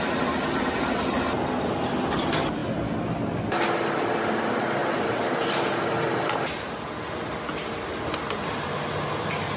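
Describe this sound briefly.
Large engine lathe running, its turning tool cutting a spinning steel disc with a steady metallic grinding and squeal, the machine noise carrying on through the later setup work.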